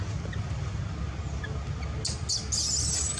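Baby macaque giving two quick high squeaks about two seconds in, then a shrill squeal of about a second, over a steady low background rumble.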